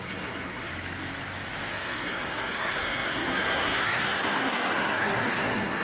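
Road noise of a passing vehicle, swelling to its loudest about three and a half to four and a half seconds in and then fading.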